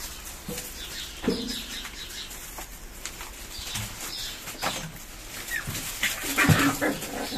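Eight-week-old puppies playing, with a few short yips and whines, growing busier and louder with scuffling near the end.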